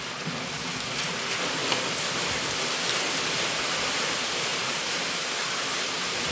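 Steady hiss of falling rain, with a brief low thump near the end.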